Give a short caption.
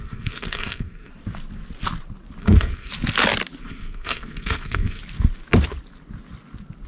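Axe chopping firewood.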